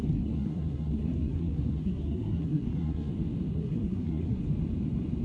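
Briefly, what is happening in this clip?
Steady low rumble of an airliner's cabin in flight: engine and airflow noise heard from inside the cabin, unchanging throughout.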